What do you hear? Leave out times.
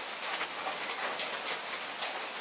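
Hailstorm with heavy rain: a dense hiss with many sharp ticks of hailstones striking the roof overhead and the ground.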